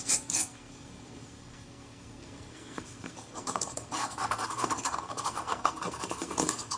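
Scalpel blade scraping dried adhesive off a metal plate from a Kodak Retina IIIS camera. There are three short strokes at the start and a pause, then quick, repeated scraping strokes from about three seconds in.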